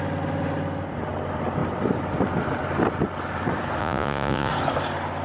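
Steady engine drone with tyre and wind noise inside a vehicle moving at highway speed, with a few short thumps about two to three seconds in.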